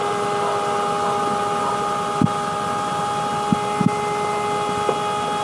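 A steady electrical hum of several fixed tones, broken by a few sharp clicks about two seconds in and twice around three and a half seconds in.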